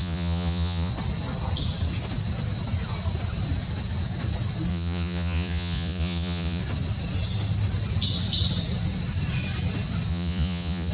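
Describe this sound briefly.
Insects droning steadily on one high pitch.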